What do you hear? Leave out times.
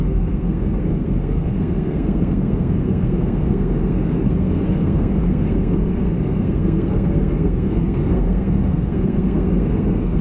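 Seoul Subway Line 2 electric train running along an elevated track, a steady low rumble heard from inside the car.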